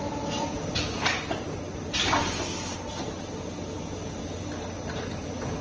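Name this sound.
factory machinery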